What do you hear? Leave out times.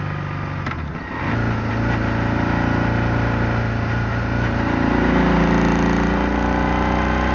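BMW R1100R's air/oil-cooled flat-twin boxer engine running under load while riding.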